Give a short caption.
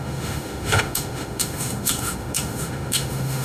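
Scattered light clicks and taps of a spoon and a crinkling plastic bag of seasoned laver flakes while eating.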